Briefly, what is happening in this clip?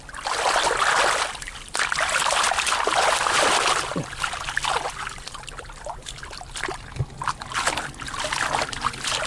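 Splashing and sloshing of shallow muddy water as a man crawls through it and grabs at fish by hand.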